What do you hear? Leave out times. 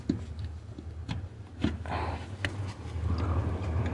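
Light clicks and taps of small parts handled by gloved hands under the dashboard, fitting the transmission shift cable and its bushings, over a low steady hum.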